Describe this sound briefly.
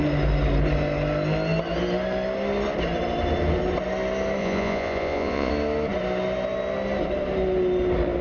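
Porsche race car's engine heard from inside the cockpit under hard running.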